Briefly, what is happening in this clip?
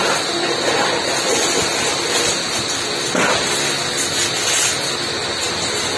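Steady room hiss with a few scattered knocks and clicks.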